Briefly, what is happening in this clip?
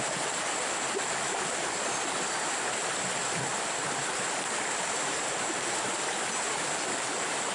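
Steady, even rushing noise like running water.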